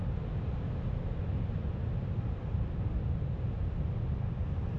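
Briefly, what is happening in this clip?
Storm surf on the Black Sea breaking along a sandy beach: a steady, unbroken rush of waves, with wind buffeting the microphone.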